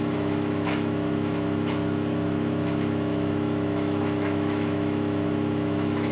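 Steady hum of a running kitchen appliance, several fixed tones held unchanging, with faint light taps about once a second as cornflour is spooned into the food processor's bowl for weighing.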